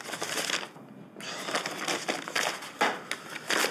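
Paper crinkling and rustling as it is handled: an irregular run of short crackly strokes, busiest about half a second in and again in the second half.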